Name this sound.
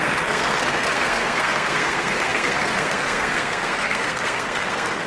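applause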